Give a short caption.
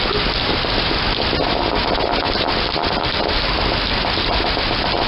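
European hedgehog crunching and chewing dry food pellets from a bowl.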